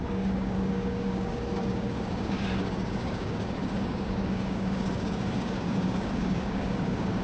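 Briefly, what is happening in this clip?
Pacific National NR class diesel-electric locomotives running as they come up and pass at the head of a freight train: a steady engine drone over rail noise.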